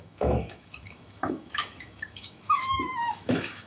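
Wet kitten giving one short complaining meow that falls in pitch about three seconds in, while water splashes and drips in the sink around it, with a louder splash about half a second in.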